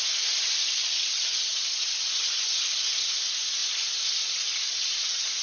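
Flour-coated chicken breast pieces shallow-frying in oil in a frying pan, a steady high sizzle.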